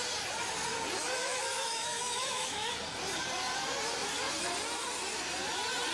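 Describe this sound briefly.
Several 1/8-scale nitro RC buggy engines buzzing at high revs together, their pitches constantly rising and falling as the cars accelerate and brake around the track.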